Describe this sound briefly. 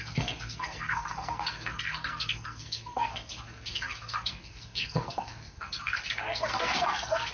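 Water being poured and splashed during a bath.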